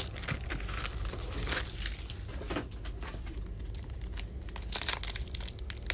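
Foil wrapper of a 2018 Optic football card pack crinkling and tearing as it is handled and opened by hand, in a run of short crackles, loudest about five seconds in and near the end.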